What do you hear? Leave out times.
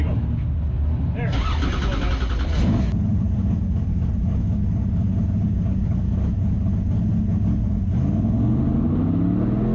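Drag race car engine running in the cabin, revs rising and falling several times.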